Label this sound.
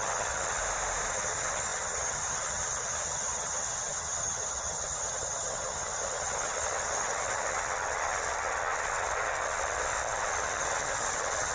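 wind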